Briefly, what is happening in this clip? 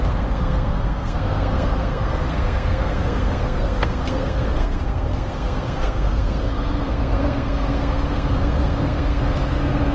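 Steady wind rush and tyre rolling noise on a bicycle-mounted GoPro riding along a paved path, strongest in the low rumble.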